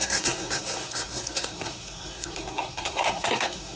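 Soft rustling and light clicks of packaging being handled, with a quick run of clicks about three and a half seconds in.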